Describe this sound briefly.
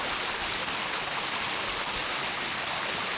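Small seasonal waterfall running down a granite rock face into a shallow pool: a steady rushing hiss of falling water.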